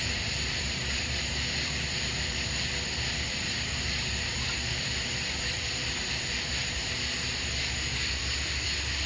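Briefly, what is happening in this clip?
Aquarium equipment running: a steady hiss with a low hum underneath.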